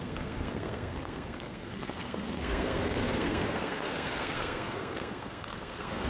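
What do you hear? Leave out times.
Storm surf breaking and washing up the beach under steady rain, with some wind on the microphone.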